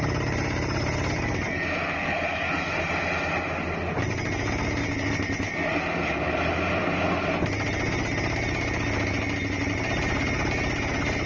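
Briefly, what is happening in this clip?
Borewell drilling rig's down-the-hole air hammer drilling: a loud, steady, rapid hammering over the running engine and air compressor, as compressed air blows dust and rock cuttings out of the hole.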